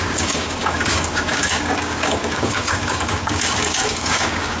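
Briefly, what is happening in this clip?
Hands feeding fan cables through a routing hole in a computer case: scattered, irregular light clicks, taps and rustles of cable and plastic against the case.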